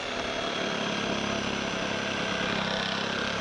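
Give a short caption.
Corded Chicago Electric reciprocating saw cutting through a wooden board.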